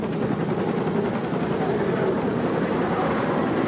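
Helicopter flying away in the distance, a steady engine-and-rotor noise.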